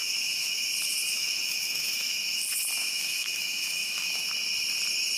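Night insect chorus: a steady, high-pitched trilling that is very loud, with two short, higher buzzes a second and a half apart.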